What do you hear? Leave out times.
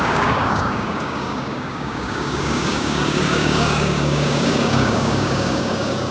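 Outdoor urban street noise: motor traffic rumbling, swelling and easing several times, with voices heard now and then.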